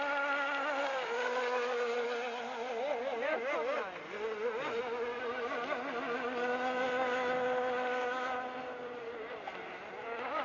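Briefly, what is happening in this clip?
Radio-controlled speedboat's motor running at high revs: a steady buzzing whine whose pitch wavers and shifts up and down several times as the boat speeds across the water.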